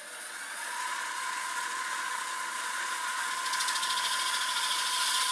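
Mini lathe starting up, its motor and chuck spinning up over the first second into a steady whine. From a little past halfway the tool bit faces the end of a PVC pipe, adding a hissing, fluttering cut: an interrupted cut, because the pipe-cutter end is uneven and the tool touches it only part of each turn.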